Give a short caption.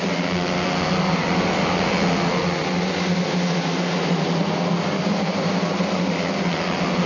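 A pack of quarter midget race cars running their small engines hard around a flat track, a continuous blended drone whose pitch wavers slightly as the cars lap.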